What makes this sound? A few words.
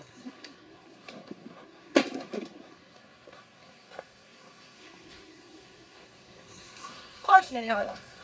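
speech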